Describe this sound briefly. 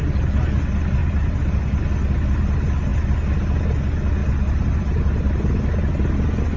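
Deep, steady rumble of a powder-snow avalanche pouring down the mountainside.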